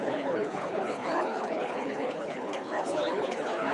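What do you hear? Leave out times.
Crowd chatter: many people talking at once in a hall, a steady jumble of overlapping voices.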